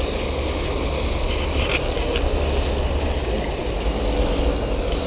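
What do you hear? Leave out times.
River tour barge passing close by, its motor running with a steady low rumble and a faint hum.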